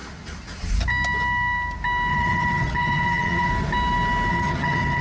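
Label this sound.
pickup engine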